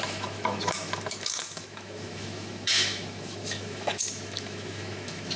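A small plastic food tub being handled and opened: scattered light clicks and clatter, with one short scraping rustle about three seconds in. A steady low hum runs underneath.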